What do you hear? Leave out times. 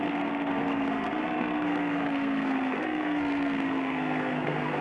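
BMW S1000R inline-four engine lapping a racetrack.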